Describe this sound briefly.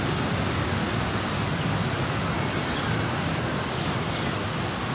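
Steady city street traffic noise, an even rush of passing vehicles with a few faint clicks.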